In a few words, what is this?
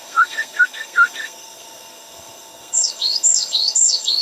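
songbird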